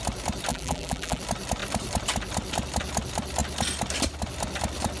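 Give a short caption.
Vintage hit-and-miss stationary gas engines running.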